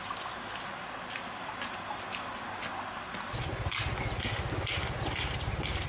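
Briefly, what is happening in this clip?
Insects shrilling steadily at one high pitch.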